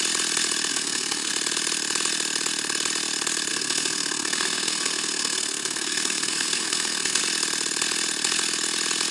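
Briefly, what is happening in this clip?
Stihl 028 Super two-stroke chainsaw idling steadily.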